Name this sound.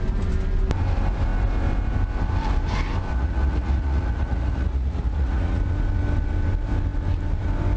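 race car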